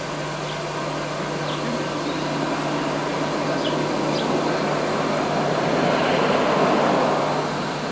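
Steam locomotive noise: a steady rushing sound that slowly builds, peaks about six to seven seconds in, then eases off, over a constant low hum.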